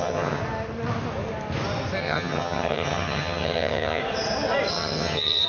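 A basketball bouncing on a hardwood gym floor, with a steady babble of players' voices in a large indoor hall and a few short high squeaks in the second half.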